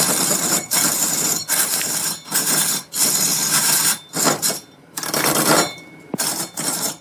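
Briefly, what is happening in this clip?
Wood being cut on a lathe: a turning tool scraping against spinning wood, a rough steady hiss broken by many short pauses as the cut stops and starts.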